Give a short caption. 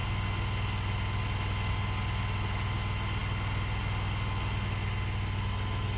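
Engine of a Mule shed mover idling steadily.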